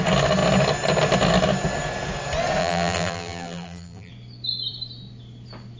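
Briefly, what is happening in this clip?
Electric hand mixer running, its beaters whirring through cake batter in two stretches.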